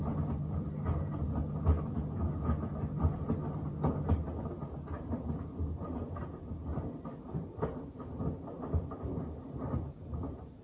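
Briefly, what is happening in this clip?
Miele W1 front-loading washing machine tumbling a wash load: the drum motor hums steadily while wet laundry slaps and water splashes inside the drum, with many small knocks.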